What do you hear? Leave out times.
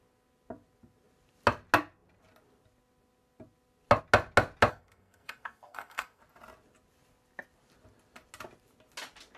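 Wood chisel driven down into a broken tenon stub in a chair-seat mortise by short runs of quick, sharp blows, splitting out the old glued-in wood. Between the runs come small cracks and scrapes as the chips break loose.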